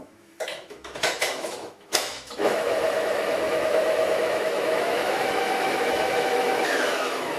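Knocks and clatter as the stand mixer's head is lowered and locked, then the mixer's electric motor starts about two and a half seconds in and runs at a steady whine, its beater mixing an egg into creamed butter and sugar. Near the end the whine falls in pitch as the motor is switched off and spins down.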